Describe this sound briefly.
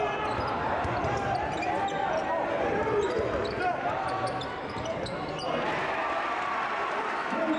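A basketball being dribbled on a hardwood gym floor, with a crowd of voices chattering and shouting in the gym around it.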